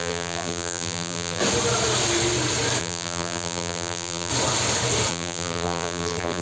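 Wooden spatula stirring chopped vegetables and chicken through a cream sauce in a nonstick pan, with soft scrapes and taps over a steady cooking hiss.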